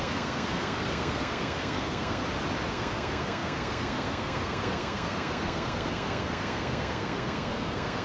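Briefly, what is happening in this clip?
Beas River's fast white-water rapids rushing over boulders: a loud, steady wash of water.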